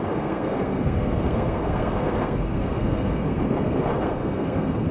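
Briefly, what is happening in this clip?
Wind buffeting the camera's microphone: a steady, dense rush strongest in the low end.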